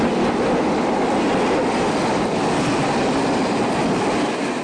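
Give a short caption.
Freight train of covered wagons approaching and passing close by.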